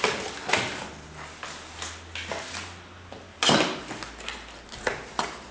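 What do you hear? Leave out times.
A cardboard camera box being unboxed by hand: the seal tape cut and pulled off, the box turned over and its flaps opened, giving irregular taps, scrapes, rustles and knocks.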